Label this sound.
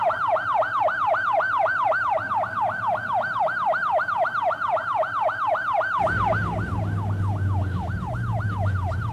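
siren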